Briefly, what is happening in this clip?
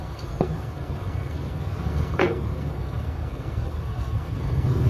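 A handful of sharp knocks and clicks as a carved wooden wall clock and small fittings are handled and turned over on a wooden board.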